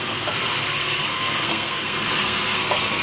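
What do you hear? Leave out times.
Sawmill band saw running and ripping through large timber, a steady hiss and whine of the blade in the wood, with a few sharp knocks of boards being handled on the table.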